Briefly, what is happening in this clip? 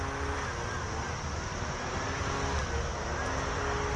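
Steady low rumble of road traffic.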